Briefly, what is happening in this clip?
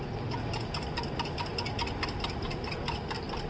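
Metal spatula tapping and scraping on a flat iron griddle as a flatbread cooks.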